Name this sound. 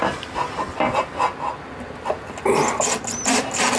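cordless drill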